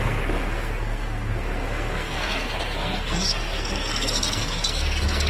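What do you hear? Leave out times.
Water rushing and swishing along the hull of a sailing yacht under way, over a steady low hum.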